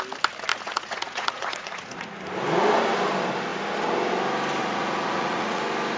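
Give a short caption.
Scattered hand clapping.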